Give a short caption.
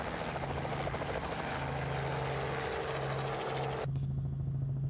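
Robinson R44 helicopter running in flight, with a steady engine note and fast rotor beat.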